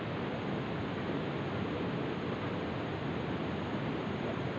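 Steady rushing of river water flowing over rocks, an even hiss without breaks.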